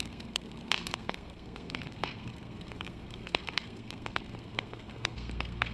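Bonfire of logs and brush burning, crackling with many irregular sharp pops.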